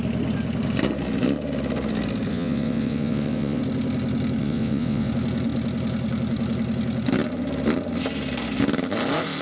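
Formula racing car's engine running loud and steady at idle, with short throttle blips about half a second in and again a couple of seconds before the end. It revs up with rising pitch near the end as the car launches off the start line.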